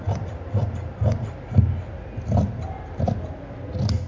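Scissors cutting through cloth: a steady run of snips, about two a second, as the blades close through the fabric stroke after stroke.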